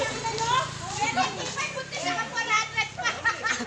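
Excited crowd of adults and children shouting and chattering over one another, with a low steady hum underneath that stops shortly before the end.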